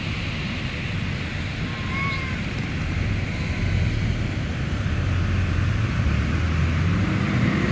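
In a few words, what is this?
vehicle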